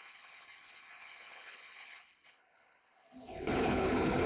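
Dry ice blaster nozzle hissing as it blasts a plastic car trim piece. The hiss cuts off about two seconds in, and after a short silence a louder, deeper rush of blasting air starts.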